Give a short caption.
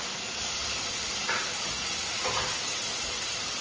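Pan of black-eyed beans sizzling steadily on the stove, with a few sharp knocks over it.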